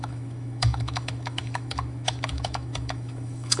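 Typing on a computer keyboard: a run of quick, separate key clicks lasting a couple of seconds, over a steady low hum.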